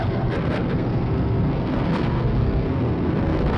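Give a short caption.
Motorboat running at speed, a loud steady rush of engine, hull on water and wind on the microphone.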